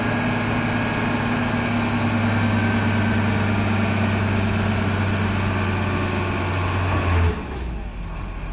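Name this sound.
forklift engine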